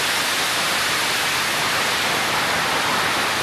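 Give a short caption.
A large mat of strung firecrackers burning on the street, going off in one continuous, dense crackle.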